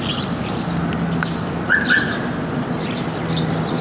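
Small birds chirping, many short high calls throughout, with two louder, lower notes about halfway through and a sharp click just before them. A steady low hum runs underneath.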